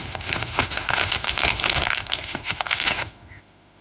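Rapid crinkling and crackling of something being handled, stopping about three seconds in.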